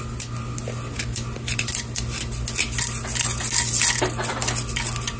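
Hot sesame oil crackling and popping in a pot, with mustard seeds, dried curry leaves and fenugreek seeds frying: irregular sharp pops, thickest in the middle. A steady low hum runs underneath.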